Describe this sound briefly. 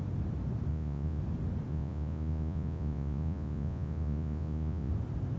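Steady soft noise, deep and even, weighted toward the low end like pink noise, with no changes, tones or clicks.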